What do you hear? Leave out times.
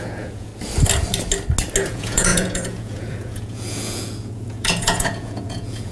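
Hands working among the parts and wiring under a washing machine's tub, making scattered clicks and small metallic rattles in a few clusters.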